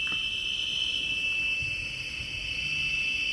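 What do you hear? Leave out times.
Crickets trilling in one steady, unbroken high tone.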